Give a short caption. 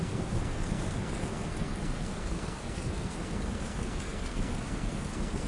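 Heavy rain falling steadily, with a continuous low rumble of distant thunder underneath.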